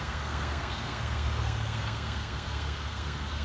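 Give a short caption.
Low, uneven outdoor rumble, with a few faint high chirps now and then.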